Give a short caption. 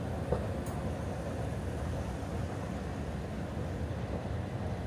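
Escalator running: a steady low rumble of the moving steps and drive.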